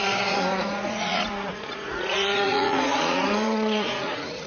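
A herd of cattle mooing, many overlapping calls, some held level and some bending up or down in pitch.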